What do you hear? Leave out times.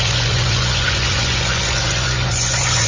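Farmtrac 60 tractor's three-cylinder diesel engine running steadily under load as it pulls a disc harrow through soil.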